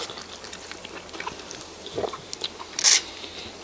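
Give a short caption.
A man eating boiled lamb-head meat, biting it off the bone and chewing, with soft wet mouth noises.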